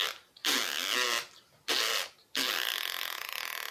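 Fart noises blown with the mouth as a raspberry: four rough blasts, the last one longest, drawn out for nearly two seconds near the end.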